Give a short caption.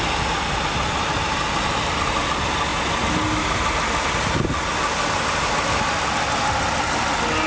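2001 Lincoln Town Car's 4.6-litre V8 idling steadily under the open hood.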